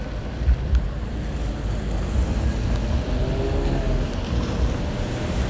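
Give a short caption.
Wet city street ambience: wind buffeting the microphone over a steady hiss of rain and traffic on wet road.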